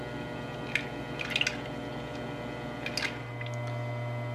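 Electric overhead mixer running with a steady low hum while its shaft stirs a tank of wastewater, with a few faint splashes and drips from the churning water. About three seconds in the hum becomes smoother and steadier.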